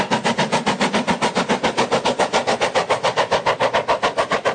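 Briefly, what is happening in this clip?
LMS Stanier Black Five steam locomotive passing with a rapid, regular chuff of exhaust beats, together with the clatter of its carriages on the rails.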